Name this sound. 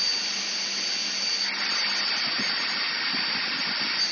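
heat gun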